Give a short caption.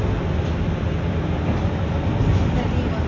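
Mercedes-Benz city bus heard from inside.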